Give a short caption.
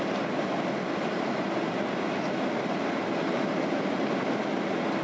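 Steady cabin noise inside a Boeing 767-300 airliner on landing approach with its flaps extended: engine and airflow rush heard from a window seat over the wing, even and unbroken.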